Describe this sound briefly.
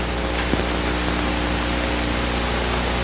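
Steady hiss and low hum of an old television soundtrack.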